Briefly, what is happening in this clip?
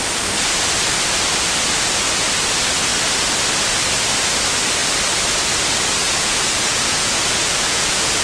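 Steady hiss of recording noise, even and unchanging, strongest in the high treble, with no other sound.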